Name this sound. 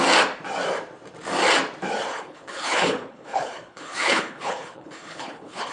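hand plane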